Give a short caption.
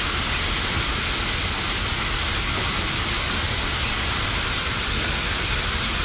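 Steady hiss of the recording's background noise, with no distinct sounds in it.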